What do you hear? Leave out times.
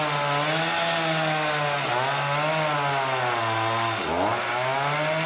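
Two-stroke chainsaw ripping lengthwise along the grain of a large log.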